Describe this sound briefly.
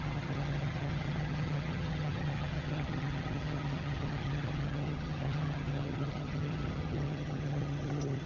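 Semi-truck's diesel engine running steadily at low speed as the rig creeps forward.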